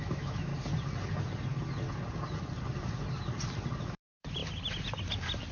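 A steady low hum, then after a brief dropout, ducklings peeping in quick, faint, high chirps.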